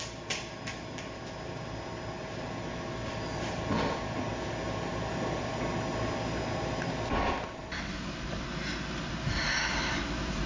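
Minivan door thudding shut twice, about three and a half seconds apart, over a steady hum.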